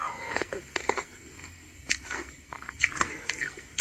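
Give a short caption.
Close-miked eating sounds: chewing and wet mouth noises as spicy bakso aci soup is eaten.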